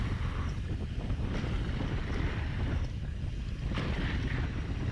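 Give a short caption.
Wind rushing over the microphone of a mountain bike descending a dirt trail at speed, with the tyres rolling on the dirt.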